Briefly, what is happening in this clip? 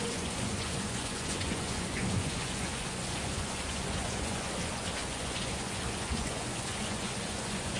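Heavy rain falling steadily throughout.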